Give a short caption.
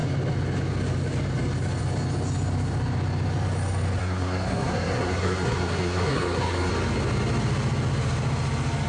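NJ Transit commuter train passing close by: coach wheels clattering over the rails and a steady low diesel drone from the EMD GP40PH-2B locomotive pushing at the rear.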